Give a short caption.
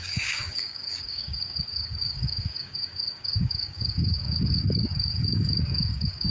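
Crickets trilling, one steady high pulsing trill throughout.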